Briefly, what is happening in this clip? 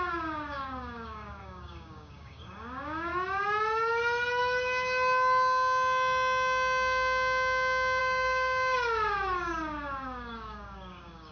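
Vixen Horns siren on test, winding up and down in a slow cycle.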